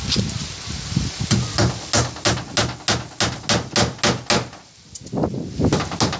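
Claw hammer driving nails through a plywood panel into a wooden boat-cabin frame: steady sharp blows about three to four a second, with a brief pause a little before the end.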